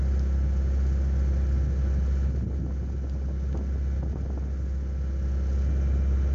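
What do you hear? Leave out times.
An engine idling steadily.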